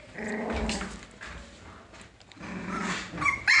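Three-week-old husky puppies growling at play, two low growls in turn, the first about half a second in and the second about three seconds in, with a louder, sharper cry near the end.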